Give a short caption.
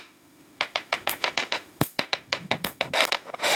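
Nitrogen triiodide contact explosive popping as a rock presses on it.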